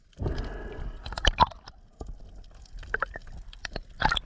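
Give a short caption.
Underwater sound picked up by a spearfisher's camera: water gurgling and sloshing around the housing over a low rumble, with many scattered sharp clicks.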